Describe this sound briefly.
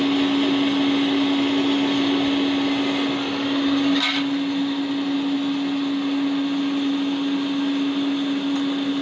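Steady hum and hiss of a forge's electric blower, with two runs of quick hammer blows on a red-hot hoe blade.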